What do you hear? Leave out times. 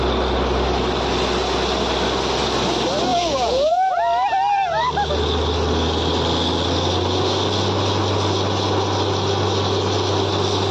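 A borewell drilling rig runs with a loud, steady low drone under a constant rushing hiss of water and air blowing out of the bore, the sign that the drilling has struck water.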